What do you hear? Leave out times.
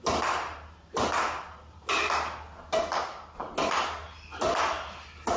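A solo rally of badminton racket strokes sending a shuttlecock against a wall.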